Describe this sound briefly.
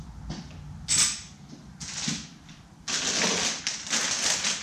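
Plastic packaging crinkling and rustling as a light kit is unpacked.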